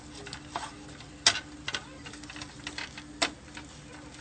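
A few sharp clicks and taps from handling cooking things at the stove, the loudest about one and a half seconds in and near the end, over a steady low hum.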